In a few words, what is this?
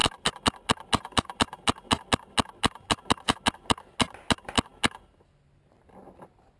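paintball marker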